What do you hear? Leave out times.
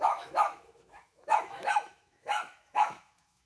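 A dog barking over and over in quick runs of short barks, with brief pauses between the runs.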